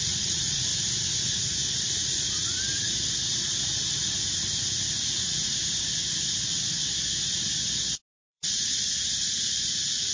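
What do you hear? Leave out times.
Steady high hiss of outdoor ambience over a low rumble.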